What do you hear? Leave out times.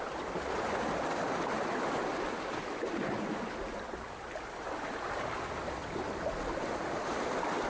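Ocean surf: waves washing onto a shore.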